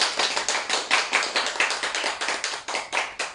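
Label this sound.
applause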